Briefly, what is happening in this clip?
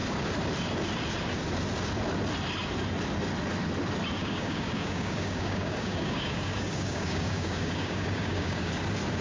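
Freight cars of a Union Pacific mixed freight train rolling past close by: a loud, steady rumble of steel wheels on rail, with a repeating clack as the wheels cross the rail joints.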